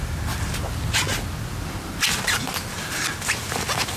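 Small scattered taps and scuffs from a four-week-old Pembroke Welsh Corgi puppy nosing a Christmas ornament ball and padding across the floor. The sharpest tap comes a little past the middle.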